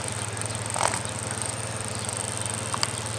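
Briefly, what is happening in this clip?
Motorcycle engine running steadily on the move, a low even hum.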